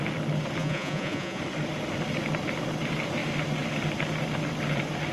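Bicycle rolling along a gravel rail trail: steady tyre noise on the gravel with small scattered crunches, mixed with wind on the microphone, over a constant low hum.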